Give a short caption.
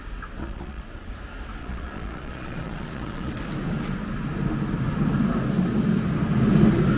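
A train passing over a railway level crossing.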